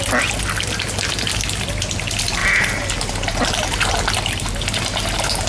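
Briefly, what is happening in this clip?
Mute swans and mallards dabbling and pecking at feed on the water surface, a dense rapid clatter of bills and splashes, with a few short calls now and then.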